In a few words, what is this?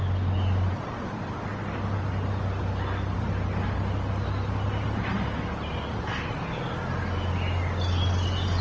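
machine hum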